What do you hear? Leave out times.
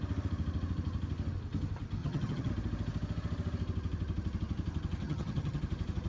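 Motorcycle engine running at low, steady revs as the bike rolls slowly along, its exhaust pulses beating in a quick, even rhythm.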